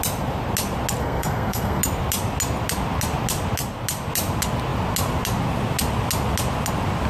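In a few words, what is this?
hand-held device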